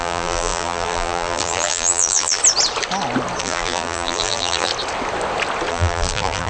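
Flowing river water with a bird singing a quick trill of short falling high notes about two seconds in, and a fainter, shorter run of notes a little after four seconds.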